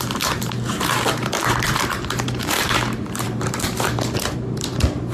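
Foil wrapper of a Magic: The Gathering booster pack crinkling and crackling as it is worked open by hand, with a louder sharp crackle just before the end.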